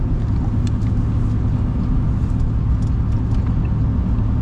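Steady low drone of a truck driving, engine and road noise heard from inside the cab, with no change in pitch or level.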